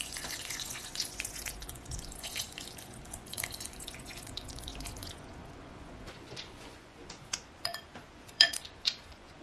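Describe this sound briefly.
Cooked rice tipped from a plastic colander into a cut-glass bowl, with small taps and clicks.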